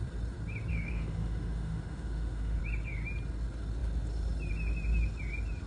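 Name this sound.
bird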